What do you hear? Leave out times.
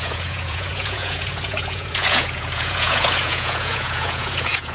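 Muddy water splashing and trickling as a woven bamboo fish basket is worked through a shallow stream pool and lifted, with water running out through its weave.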